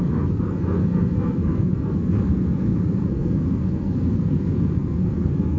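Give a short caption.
Cabin noise in an Airbus A321 at takeoff thrust.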